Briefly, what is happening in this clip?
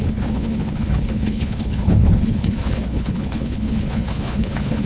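Steady low hum and room noise of a lecture recording.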